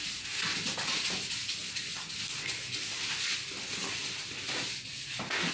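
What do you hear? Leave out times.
Handwriting: irregular faint scratchy strokes of writing.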